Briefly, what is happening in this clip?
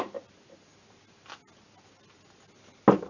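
Scattered knocks and clicks of metal and hard plastic as a scooter carburettor is unscrewed from the engine's intake and handled together with its plastic air box.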